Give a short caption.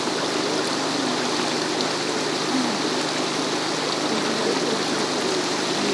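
Water of a spring running steadily, an even rushing that does not change.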